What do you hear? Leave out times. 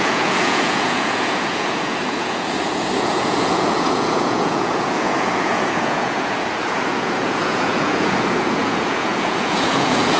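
Ocean surf breaking on a sandy beach: a steady wash of noise that slowly swells and eases as the waves come in.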